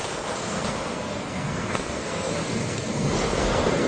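Steady rushing noise of wind on the microphone and surf, mixed with the distant noise of display jets, growing louder about three seconds in.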